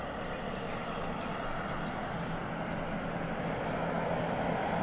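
Engine drone of an agricultural seeding airplane approaching low over the field to drop rice seed, a steady low hum that grows stronger partway through.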